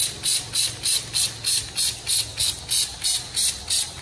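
Trigger spray bottle being pumped quickly, squirting wheel cleaner onto a car wheel: short hissing squirts, about three a second, over a faint low hum.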